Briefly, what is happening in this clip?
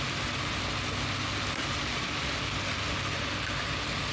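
Egg frying in hot oil in a frying pan: a steady sizzling hiss.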